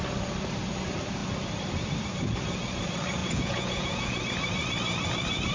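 South Western Railway electric multiple-unit train moving slowly past the platform, with a steady low hum. From about three and a half seconds in, a whine rises again and again in pitch and grows louder as the train picks up speed.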